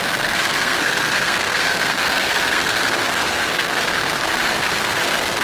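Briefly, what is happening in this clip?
Flex-wing microlight trike's engine and propeller running steadily in level cruise, one unchanging high drone over a constant rush of open-cockpit airflow.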